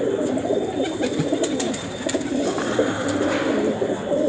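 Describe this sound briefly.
A large flock of domestic pigeons cooing together, many low coos overlapping into a continuous rolling murmur.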